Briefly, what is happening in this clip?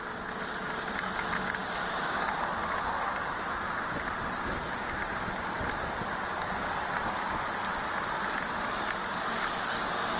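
Road traffic noise and wind rushing over a bicycle-mounted camera while riding along a city road.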